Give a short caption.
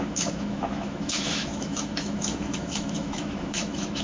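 Close-miked chewing of a breaded twisted-dough (kkwabaegi) hotdog, with irregular crunchy clicks and wet mouth sounds as the bites are worked through.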